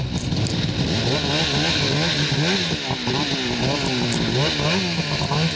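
A Polaris RMK Assault snowmobile's 800 two-stroke engine running hard, its revs swinging up and down over and over, several times a second in places.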